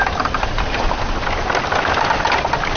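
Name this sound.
tapping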